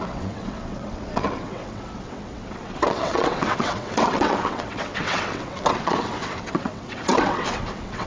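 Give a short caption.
Tennis balls struck by rackets and bouncing on the court during play.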